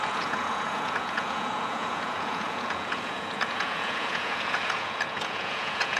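Model freight train rolling past: a steady whirring hum with irregular sharp clicks of the wheels over the rail joints, the clicks coming thicker from about three and a half seconds in as the locomotives and cars pass close by.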